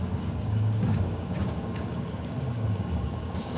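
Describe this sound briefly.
ZiU-682G trolleybus running on the route, heard on board: a low rumble that swells and eases.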